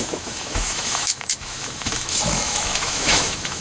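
Rustling and light knocks of a person settling into a seat at a table, with two sharp clicks in quick succession about a second and a quarter in.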